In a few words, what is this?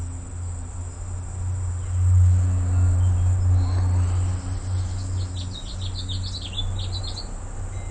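bird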